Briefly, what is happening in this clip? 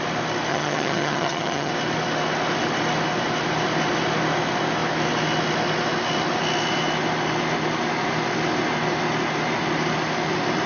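1995 Sharp Comfort Touch 8,500 BTU window air conditioner running steadily, its fan motor bearings freshly oiled.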